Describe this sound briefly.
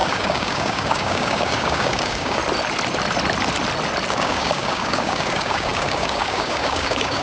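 Steady running water, like a stream or an inflow pouring into a pond.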